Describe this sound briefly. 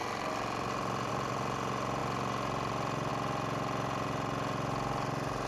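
Small single-cylinder gasoline generator (SV2200, 1.5 kW single-phase) running steadily after a capacitor replacement, working normally with its power output restored.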